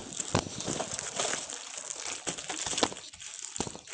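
Plastic wrapping and cardboard rustling and crinkling as packs of T-shirts are handled and pulled out of a cardboard carton, with scattered small knocks of boxes being moved.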